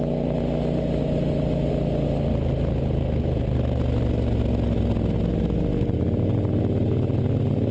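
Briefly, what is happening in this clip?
Yamaha Super Ténéré 1200's parallel-twin engine running at speed, heard loud from the bike itself.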